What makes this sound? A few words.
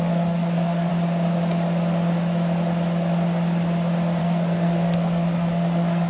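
hum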